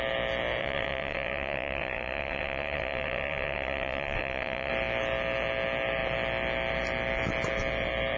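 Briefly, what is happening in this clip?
Powerline noise received on a Kenwood amateur transceiver in AM mode around 50 MHz, heard through the radio's speaker as a harsh, steady buzz with hiss.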